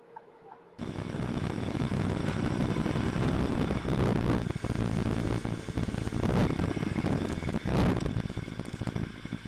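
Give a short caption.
Motorcycle engine running loud and close to the camera, with several sharp knocks and clatter.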